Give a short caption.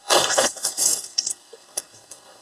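Kitchen handling noises.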